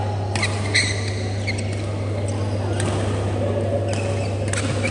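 Badminton shoes squeaking briefly on the court mat a couple of times, with a few sharp taps, over a steady low hum.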